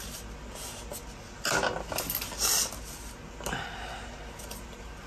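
Paper-craft handling on a scoring board: a sharp click a little under two seconds in, then soft rubbing and scraping of paper.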